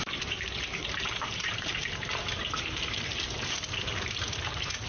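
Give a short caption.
Eggs sizzling and crackling as they fry in hot oil in a wok. Eggs are cracked in one after another.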